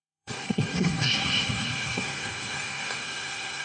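Soft rustling and a few light knocks as a cap is adjusted right over a headset microphone, in the first second or so. Then a faint steady electrical hum from the microphone and sound system.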